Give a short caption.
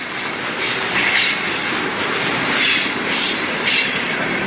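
Freight cars rolling past close by: a steady rumble of steel wheels on rail.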